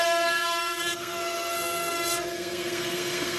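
Makita RP2301FC router mounted in a bench-top router table, running at a steady high-pitched whine while its dovetail bit cuts a wooden board. The cutting noise eases about half a second in, and the sound breaks off abruptly near the end.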